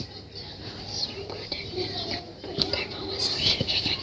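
A girl whispering quietly, with a few faint clicks.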